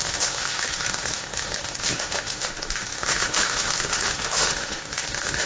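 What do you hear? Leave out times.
Clear plastic packaging bag crinkling and crackling as it is handled and opened.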